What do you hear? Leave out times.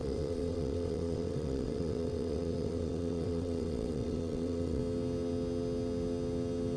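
Boeing 717's rear-mounted Rolls-Royce BR715 turbofan engines heard from inside the cabin in flight: a loud, steady drone with several held tones over a low rumble.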